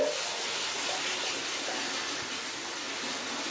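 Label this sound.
running water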